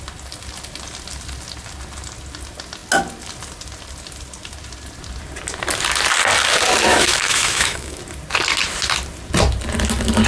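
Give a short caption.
A knife cutting a freshly baked almond florentine on parchment paper: a series of crackling, crinkling strokes through the caramel-coated sliced almonds and cookie base.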